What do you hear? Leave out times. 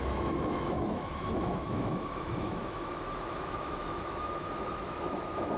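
Berlin U-Bahn GI/1E small-profile train heard from on board as it accelerates away from a station.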